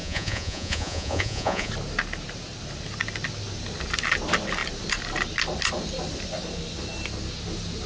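Light, irregular clicks and taps of small plastic toy cars being handled, bunched together and loudest about five to six seconds in.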